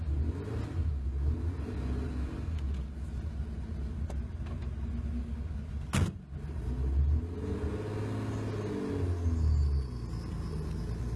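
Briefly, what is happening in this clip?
Car engine started with the ignition key and running with a loud low rumble, its pitch rising and falling with a few blips of the throttle. After a sudden change, the car accelerates.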